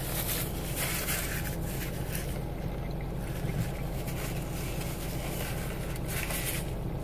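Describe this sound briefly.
Steady low hum of a car engine idling, heard inside the cabin.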